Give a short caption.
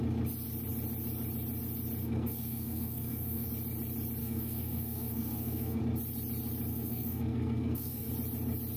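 Steady hum of a paint spray booth's exhaust fan.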